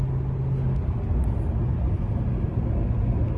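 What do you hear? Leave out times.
Road noise inside a moving car's cabin: a steady low rumble of engine and tyres.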